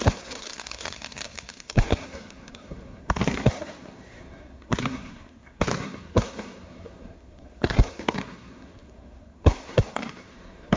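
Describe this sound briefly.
Aerial fireworks going off.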